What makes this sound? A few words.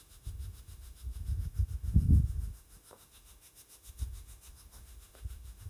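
rubbing noise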